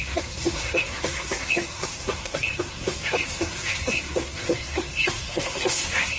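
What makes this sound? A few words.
animal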